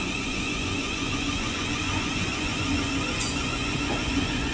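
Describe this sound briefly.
Thameslink Class 700 electric multiple unit pulling away from the platform: a steady hum from its traction equipment over the noise of wheels running on the rails.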